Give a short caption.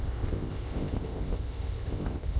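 Heavy wind buffeting the microphone over the rush of spray and waves as a small open boat runs fast through a rough sea, the hull slapping the chop in irregular splashes.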